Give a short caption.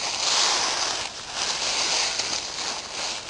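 Dry fallen leaves rustling and crunching as feet move through deep leaf litter, in uneven surges.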